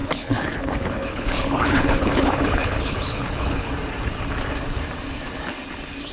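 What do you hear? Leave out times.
Mountain bike rolling fast along a dirt singletrack: a steady rush of tyre and wind noise with a low rumble, and scattered sharp rattles and clicks from the bike over bumps.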